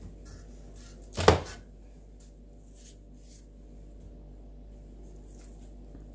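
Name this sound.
knock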